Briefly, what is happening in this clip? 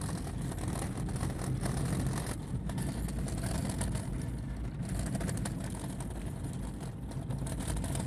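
Car driving on an unpaved dirt road, heard from inside the cabin: a steady low rumble of engine and tyres on the gravelly surface, with occasional brief knocks and rattles from the bumps.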